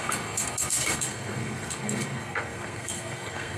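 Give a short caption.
Metal tongs clinking and scraping against an enamel saucepan of chicken in cream sauce.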